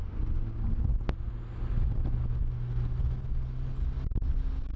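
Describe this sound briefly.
Nissan Skyline R33 GTS-T's turbocharged RB25DET straight-six, heard from inside the cabin, accelerating and changing gear: the engine pitch climbs and drops back at each shift, over and over.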